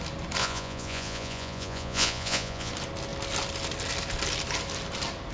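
Clear plastic packaging bags rustling and crinkling as they are handled, with a few sharper crackles about two seconds in.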